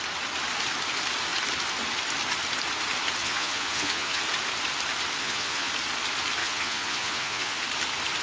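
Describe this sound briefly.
Steady rain falling, with scattered light ticks of drops.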